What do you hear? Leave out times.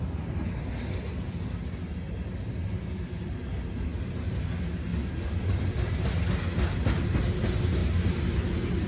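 Loaded coal hopper cars of a freight train rolling past.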